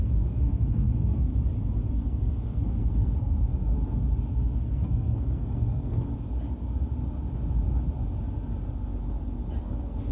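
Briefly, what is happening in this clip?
Inside a moving KA Gajayana passenger train: the carriage running along the rails with a steady low rumble.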